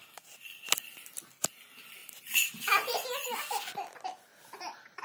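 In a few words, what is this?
toddler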